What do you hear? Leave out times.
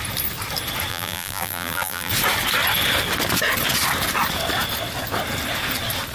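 Dogs playing.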